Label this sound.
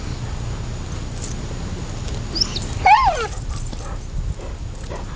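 dog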